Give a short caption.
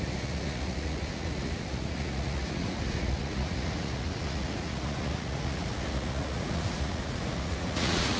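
White-water rapids rushing through a narrow rock channel.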